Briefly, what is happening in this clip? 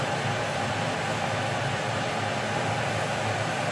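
A steady, even hum and hiss of running machinery, with no breaks or changes.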